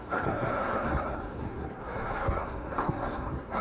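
Footsteps of a man walking across a church platform: a few slow, uneven soft thuds over faint rustle, picked up by his lapel microphone.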